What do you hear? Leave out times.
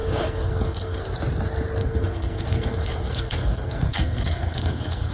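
Dry sticks and twigs clattering and snapping as they are gathered by hand and piled into a firewood bundle, with dry leaves crackling underneath.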